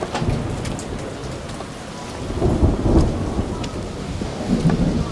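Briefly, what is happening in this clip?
Rain falling on a city street.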